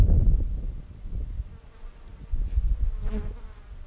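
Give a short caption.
Wind gusting over the microphone.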